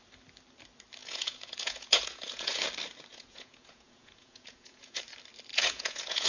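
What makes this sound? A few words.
foil card pack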